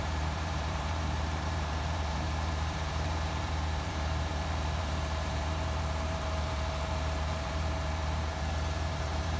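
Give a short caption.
Ford 3610 tractor's three-cylinder diesel engine running steadily, driving a wheat thresher through its PTO shaft. The thresher adds a dense, even rushing noise over the engine's low hum.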